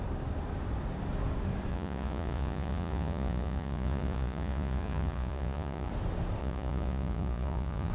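Steady engine and road noise of a vehicle driving along a town street.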